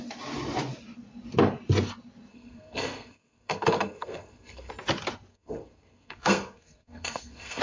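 Scattered knocks, clicks and rustles of handling on a wooden bench as a mains plug is fitted into a plastic power strip, with the sharpest knocks about one and a half seconds in and near the end.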